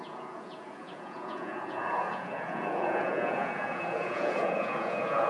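An engine growing steadily louder as it approaches, with a steady high whine on top. Evenly spaced high chirps, about two or three a second, fade out about a second in.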